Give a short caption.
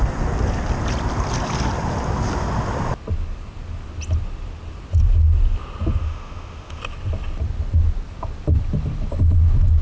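Steady wind and water noise around a kayak on choppy open water.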